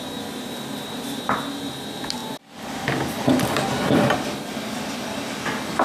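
Scattered light knocks and clicks of eggplant pieces and a knife being handled on a cutting board, over a steady background hum. The sound cuts out for a moment about halfway, and the knocks come thickest just after.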